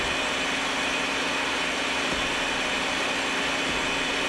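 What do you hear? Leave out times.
Citizen A32VII Swiss-type CNC lathe machining a small metal part: a steady mechanical whir with cutting noise.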